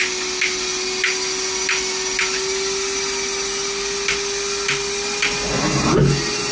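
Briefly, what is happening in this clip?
AMT Pegasus model jet turbine being spun up for a start.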